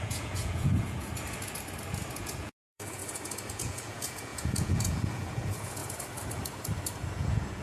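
Hand-held vegetable peeler scraping thin strips of skin off an eggplant: quick, repeated short scratchy clicks, with soft low thumps of handling. The sound cuts out completely for a moment about two and a half seconds in.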